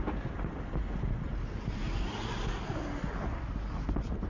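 Wind buffeting a phone's microphone as a low, steady rumble, with a few short knocks from the phone being handled and swung around.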